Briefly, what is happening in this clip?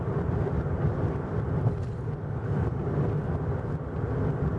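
Steady low rumble of a car driving at highway speed: tyre and road noise with engine hum.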